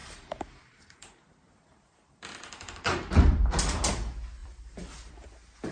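Balcony door with a glass pane pushed shut: a low thud about three seconds in, followed at once by rattling clicks of the handle and latch, then fading out.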